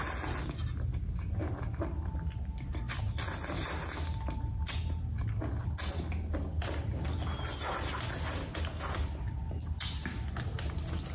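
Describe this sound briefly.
Close-miked chewing of spicy papaya salad with glass noodles: wet clicks, smacks and light crunches throughout.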